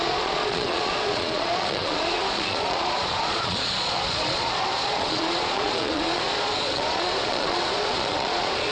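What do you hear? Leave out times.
Stroker small-block V8 of a Valiant VG hardtop held at high revs through a burnout.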